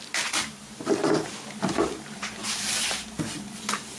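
Light handling sounds: a few short clicks and knocks as a plastic CD jewel case is moved and set down on a pile of printed paper, with a soft paper rustle about three seconds in.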